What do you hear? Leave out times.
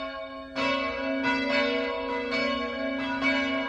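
Church bells ringing in the service.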